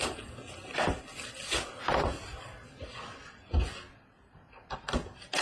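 Hands unwrapping and opening a cardboard box of trading card packs: a string of separate crinkles, scrapes and knocks of cardboard and plastic wrap against the table, with a dull thump about three and a half seconds in.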